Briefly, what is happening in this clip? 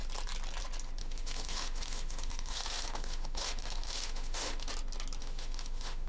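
Hands opening a cardboard hobby box of trading cards and crinkling and tearing the pack's wrapper, in scattered rustles, rips and small clicks.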